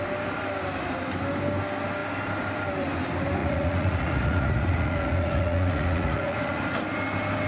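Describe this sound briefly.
Diesel engines of wheel loaders running under load, their pitch rising and falling slowly as they rev while pushing and scooping dirt, over a constant rumble of heavy machinery.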